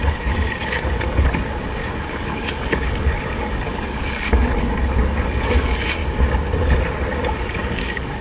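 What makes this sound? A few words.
kayak paddling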